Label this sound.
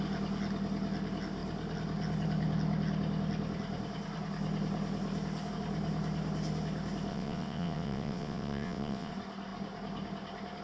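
boat motor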